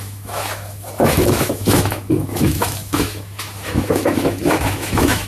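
Pages of a large picture book being turned and the book handled: irregular rustling and crinkling of stiff paper, getting louder about a second in.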